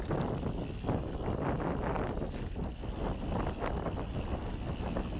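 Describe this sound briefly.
Ghost Riot mountain bike riding fast down a dirt forest trail: a steady rush of wind on the microphone and tyres on dirt, with frequent short knocks and rattles from the bike over bumps.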